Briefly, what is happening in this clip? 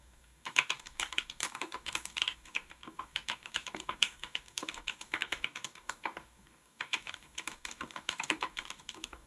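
Typing on an Octagon V3 mechanical keyboard with Krytox 105-lubed Everglide Sakura Pink 45 g linear switches in an aluminium plate and GMK keycaps.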